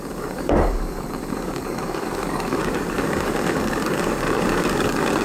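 Handheld propane torch: a sharp pop about a second in, then the flame's steady rushing hiss, growing slowly louder, as it heats heat-shrink tubing over a wire connection.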